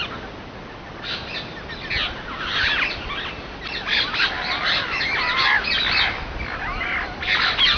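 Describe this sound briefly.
Many small birds chirping and twittering in a dense, continuous chorus.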